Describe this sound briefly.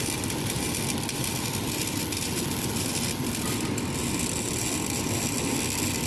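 Steady crackle and hiss of MIG (wire-feed) arc welding, with a steady hum underneath.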